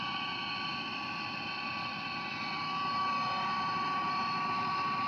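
Handheld gas torch flame hissing steadily with a thin whistling tone, brazing a copper refrigerator pipe joint; it gets slightly louder about halfway through.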